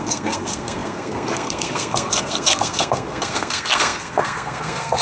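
A large kitchen knife cutting through a whole tuna on a wooden chopping board: a run of short, irregular wet cutting and scraping strokes as the blade works through the flesh behind the head.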